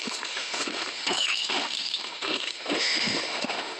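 Irregular clinks and crunches of broken glass shards and grit on gravelly ground.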